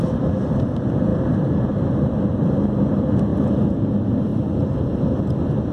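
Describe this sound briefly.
Steady cabin noise of a jet airliner in flight on descent: a dense rush of engine and airflow noise.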